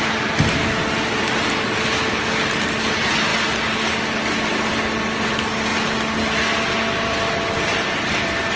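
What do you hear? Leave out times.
Horizontal hydraulic waste-paper baler running.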